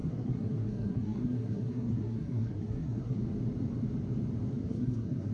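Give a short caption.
Steady rumble of airflow and engines heard inside the cabin of an Airbus A330-900neo airliner descending.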